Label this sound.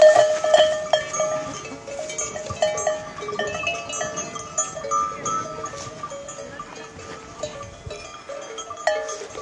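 cowbell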